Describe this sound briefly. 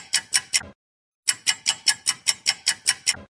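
A looped ticking track laid over the picture.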